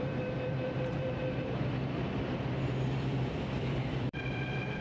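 Delhi Metro train running: a steady rail rumble with several high whining tones from wheels and motors. There is a momentary break about four seconds in, after which the whine sits higher and stronger.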